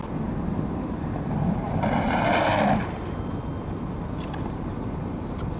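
Skateboard wheels rolling on concrete, a steady rumble, with one louder, brighter sound lasting about a second, a little over one and a half seconds in.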